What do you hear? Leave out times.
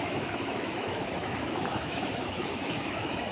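Fast river rushing over rocky rapids: a steady, unbroken rush of white water.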